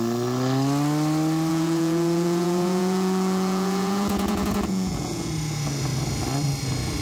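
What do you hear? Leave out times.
Car engines revving under full throttle on a rolling-road dyno. Each pull is a long, steady rise in pitch, and several separate runs are cut together.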